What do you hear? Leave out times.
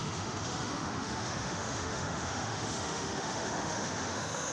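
Outdoor seafront ambience: steady wind rushing over the microphone, mixed with surf and road traffic.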